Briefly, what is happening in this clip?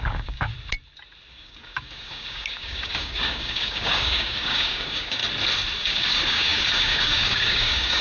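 Explosive cutting charges firing on a 300-foot structural steel water tower.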